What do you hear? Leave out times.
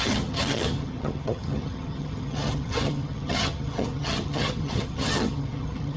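Cordless drill/driver backing screws out of a wooden cabinet door's hinge in short trigger bursts.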